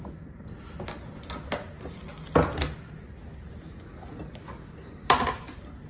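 Kitchen utensils knocking and scraping against a mixing bowl while chopped vegetables are stirred into imitation crab meat, with two sharp knocks about two and a half seconds in and near the end.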